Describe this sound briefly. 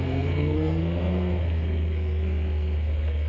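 Car engine being driven hard through an autocross course, under a heavy low rumble.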